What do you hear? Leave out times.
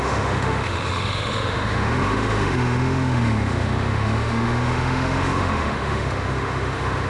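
BMW R 1200 GS motorcycle's boxer-twin engine running under way, heard from the rider's seat.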